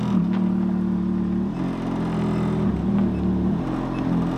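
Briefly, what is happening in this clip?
Ferrari F430's 4.3-litre V8 running while parked, exhaling through a catless, valveless aftermarket exhaust with resonated test pipes.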